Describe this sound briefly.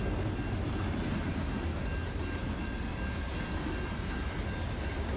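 Long freight train of boxcars, tank cars, hoppers and gondolas rolling past, steel wheels rumbling and clacking steadily over the rail joints.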